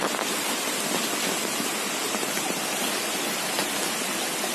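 Steady, even background hiss, like water noise, with a couple of faint clicks in the first half second.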